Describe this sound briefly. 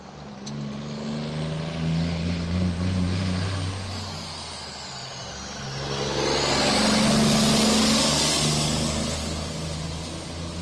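Semi-truck diesel engines pulling away and accelerating through the gears: the engine note climbs, drops at each upshift and climbs again.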